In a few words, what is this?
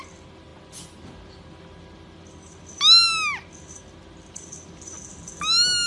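kitten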